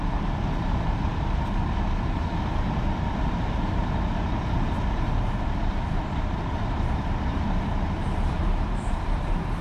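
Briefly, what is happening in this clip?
Steady low rumble of diesel intercity coach and truck engines running.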